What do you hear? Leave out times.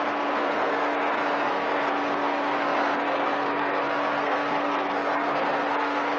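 The electric motor and propeller of a Flyzone Switch RC plane run steadily in flight, heard from an onboard camera under loud wind rush.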